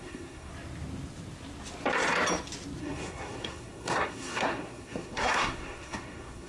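A ring bender's lever being worked to wrap a spoon handle around its post: scraping and creaking of metal against metal. There is a longer scrape about one and a half seconds in, the loudest, then several shorter ones.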